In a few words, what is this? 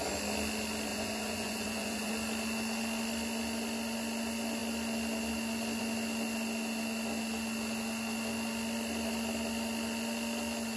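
electric drill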